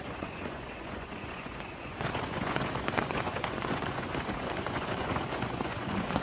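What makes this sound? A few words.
rain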